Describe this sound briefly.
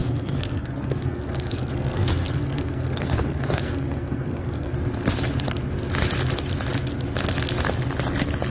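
Clear plastic packaging crinkling and rustling in the hands as a taped, plastic-wrapped pack of gift bags is worked open.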